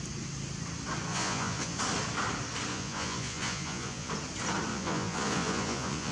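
Dry fallen leaves rustling and crunching in irregular bursts, the loudest about two seconds in and again past five seconds.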